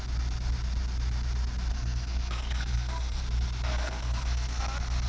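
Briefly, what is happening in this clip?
Steady low electrical hum under a constant faint hiss.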